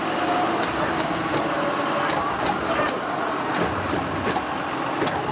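John Deere tractor's diesel engine running steadily as it pulls a float past at walking pace, with crowd chatter and scattered light clicks.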